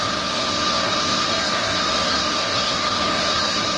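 Cotton candy machine running, its spinning head throwing out sugar floss: a steady whir with a constant hum over an even hiss.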